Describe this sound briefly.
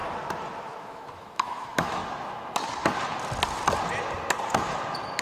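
One-wall big-ball handball rally: the rubber ball is struck by hand and hits the wall and floor in a long run of sharp smacks, echoing through a gymnasium.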